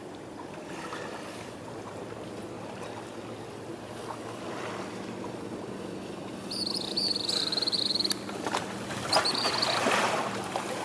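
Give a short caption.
Gentle sea water lapping at the shore, with a faint steady low hum underneath.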